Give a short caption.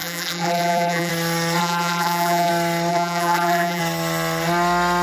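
Small electric motor spinning an abrasive disc with a steady whine, the PVC blades of a fan impeller held against the disc and ground with a rasping rub.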